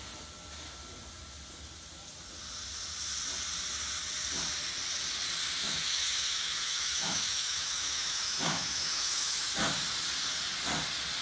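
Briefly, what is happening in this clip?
Steam locomotive approaching slowly.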